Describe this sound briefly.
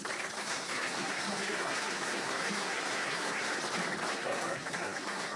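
Audience applauding in a conference hall.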